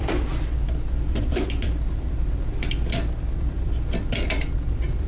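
Scattered clicks and light knocks from a home theater PC case being handled and turned over, coming in small clusters, over a steady low hum.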